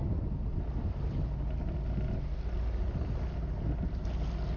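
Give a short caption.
Strong wind buffeting the microphone over the low rumble of a fishing boat and the wash of choppy waves against the hull.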